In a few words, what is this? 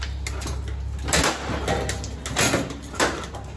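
knocking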